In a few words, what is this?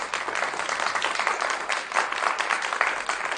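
applause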